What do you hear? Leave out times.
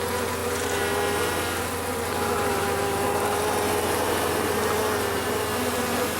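Honeybees buzzing around an opened hive: a steady hum of several overlapping, slightly wavering pitches.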